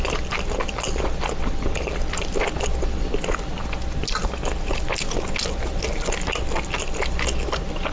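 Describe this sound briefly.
Close-miked chewing and biting of spicy tteokbokki, chewy rice cakes in thick red sauce, with wet mouth sounds and many small clicks, a few of them sharper and louder.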